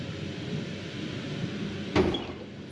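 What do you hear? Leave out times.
Ghost train car rumbling along its track.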